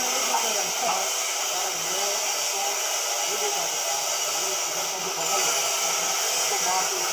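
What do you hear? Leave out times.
CNC oxy-fuel cutting torch hissing steadily as it burns through thick steel plate.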